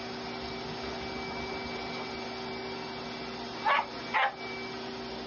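A puppy gives two short, sharp barks, half a second apart, about three and a half seconds in. Underneath, a pet grooming dryer blows with a steady hum.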